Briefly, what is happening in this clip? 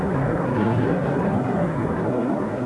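Rumble of a blasting charge going off, a dense low roar of the explosion and its echo that holds steady.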